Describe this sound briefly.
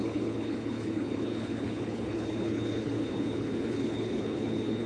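Steady low mechanical drone, like an engine or machinery running.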